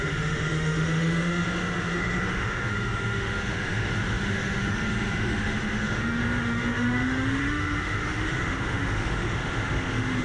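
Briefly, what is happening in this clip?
BMW S1000RR's inline-four engine running at road speed under a steady rush of wind noise.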